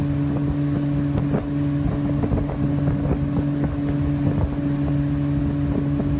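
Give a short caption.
Motorboat engine running steadily at towing speed, a constant, even drone, with wind and water noise on the microphone.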